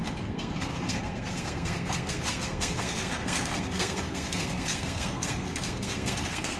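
Metal shopping cart rolling across a tiled floor, its wheels and wire basket rattling steadily with many small irregular clicks.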